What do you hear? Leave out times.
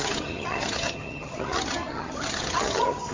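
Nikon D500 DSLR shutter clicking repeatedly in short runs close to the microphone, with the voices of a group of children chattering in the background.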